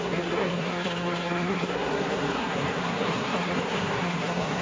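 Passenger coaches of an express train rolling past: steady wheel-on-rail running noise with a low hum under it.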